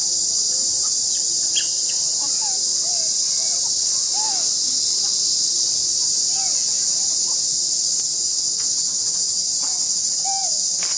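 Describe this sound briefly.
A steady, high-pitched chorus of insects.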